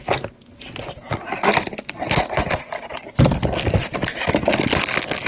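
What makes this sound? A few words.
packaging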